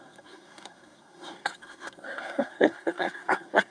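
A dog pawing and nosing into deep snow: short, irregular scuffing sounds that start about one and a half seconds in and come faster toward the end.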